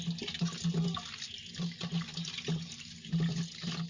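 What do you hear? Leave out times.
Water splashing and trickling as boiled white corn cobs are moved around in a pot of cooking water, with a low hum coming and going.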